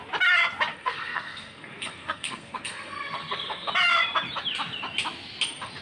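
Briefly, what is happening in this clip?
Chickens clucking.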